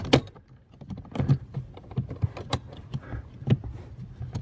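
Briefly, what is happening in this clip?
Irregular clicks, knocks and light clatter of plastic and metal parts being handled and fitted around the heater core and its aluminium pipes as the cover goes back on.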